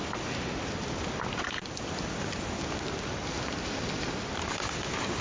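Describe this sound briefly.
Pork roasting on a stick over embers.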